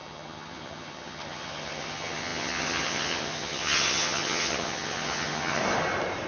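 Twin jet engines of a Boeing 737 climbing out at takeoff power: a broad rushing noise that grows louder, loudest about four seconds in.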